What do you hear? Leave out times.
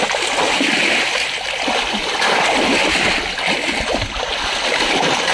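Shallow floodwater splashing and sloshing in irregular bursts as people wade through it and bring bamboo polo fish traps down into it.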